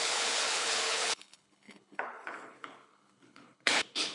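Table saw motor running steadily, cutting off abruptly about one and a half seconds in. Then short bursts from a cordless drill driving screws into plywood.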